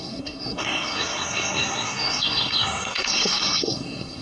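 Small birds chirping and singing faintly, with a quick run of rapid high repeated notes a little after three seconds in.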